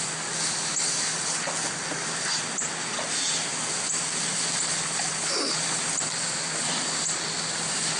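Pigs rooting and snuffling in a fescue hay round bale, with light rustling of hay and one louder sound from a pig about five seconds in.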